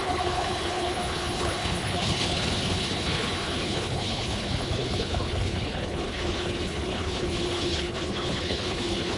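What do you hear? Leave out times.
Canadian Pacific diesel freight locomotives passing close by.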